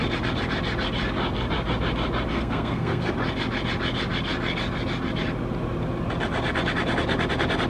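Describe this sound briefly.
Sandpaper rubbed by hand in quick back-and-forth strokes over the toe of a fiberglass-fused wooden hockey stick blade, smoothing down a super-glued crack.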